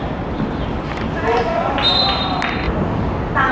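Football match sounds: players shouting and calling on the pitch, a thud of the ball being kicked, and a brief high steady tone about one and a half seconds in.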